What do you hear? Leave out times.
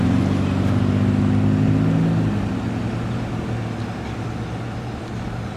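Street traffic: cars and pickup trucks driving past over steady road noise.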